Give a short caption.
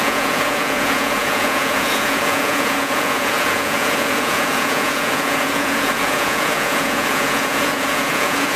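LMW LR60/AX ring spinning frames fitted with H-Fang compact spinning units, running in production: a steady mill drone with a few constant hum tones and no change in pace.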